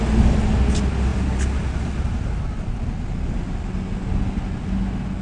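Articulated MAZ-215 city bus driving away from the stop, its engine rumble and steady engine note fading as it recedes.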